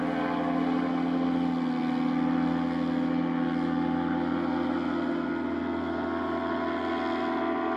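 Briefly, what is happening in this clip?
Paramotor engine and propeller running at full power through the takeoff and climb.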